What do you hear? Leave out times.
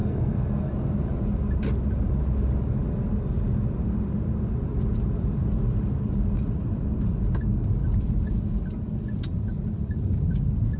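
Car driving in city traffic, heard from inside the cabin: a steady low rumble of engine and tyres on the road.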